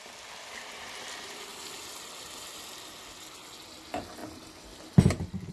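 Blended tomato sizzling steadily as it hits the hot fried fideo noodles and diced vegetables in the pan. Near the end a metal slotted spoon knocks against the pan as the mixture is stirred, with one sharp loud clack about four and a half seconds in.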